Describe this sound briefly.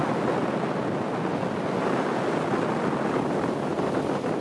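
A motorboat engine humming under the rush of water along the hull and heavy wind on the microphone, recorded from aboard the moving boat.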